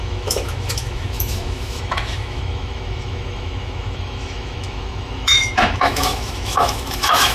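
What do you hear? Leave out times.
Kitchen clatter at the stove.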